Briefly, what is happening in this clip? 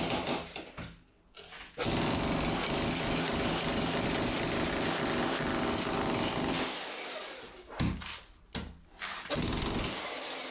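Jackhammer with a pointed chisel bit chipping into a brick door jamb, run in several long bursts with short pauses between.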